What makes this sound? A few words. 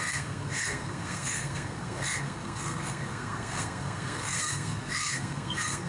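dog brush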